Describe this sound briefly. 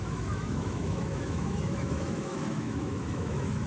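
A small boat's engine running with a steady low drone, with wind and water noise.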